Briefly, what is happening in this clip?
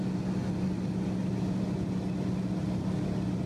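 Steady drone of a de Havilland Canada DHC-2 Beaver seaplane in cruise, heard from inside the cabin.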